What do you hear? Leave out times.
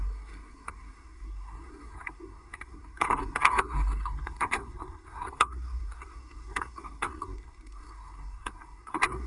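Wind buffeting the mast-top camera's microphone in low gusts.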